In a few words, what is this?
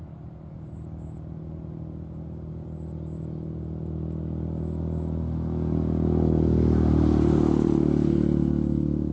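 jet airliner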